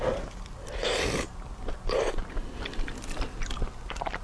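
Slurping thick lotus root starch paste off a metal spoon, a few short slurps in the first half, then wet chewing with small crunches and clicks as the nuts in it are eaten.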